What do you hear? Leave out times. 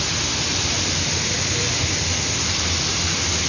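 Steady rushing and splashing of water from a row of fountain jets falling into a basin, with a low rumble underneath.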